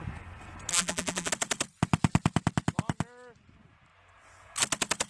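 Belt-fed machine gun firing three bursts of automatic fire, each about a second long at roughly a dozen rounds a second, with a short pause before the last burst.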